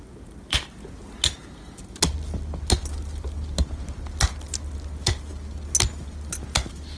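Hatchet chopping into a tree trunk: about eleven sharp strikes at a steady pace, a little quicker than one a second.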